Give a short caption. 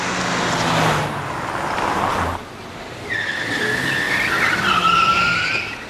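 A car driving fast, building up to a pass-by that cuts off suddenly.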